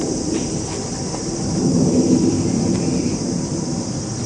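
Steady high-pitched chirring of insects, with a low rumble that swells briefly about two seconds in.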